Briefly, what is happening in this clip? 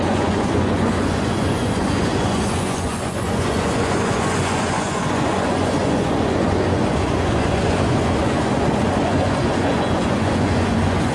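Freight train of tank cars rolling past at close range.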